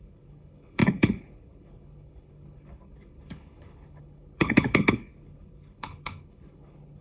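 Hands handling guitar wiring and control-cavity parts: sharp clicks and taps of small metal and plastic parts, in two loud clusters about a second in and again about four and a half seconds in, over a low steady hum.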